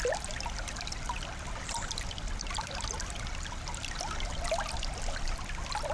Pačkėnai, Lithuania, under bridge under water - at river
listening to river under railway bridge
30 November 2019, ~12:00